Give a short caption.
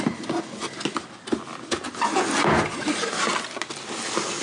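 A cardboard box being handled on a table and its lid flap opened: light scuffs, taps and rustles of cardboard.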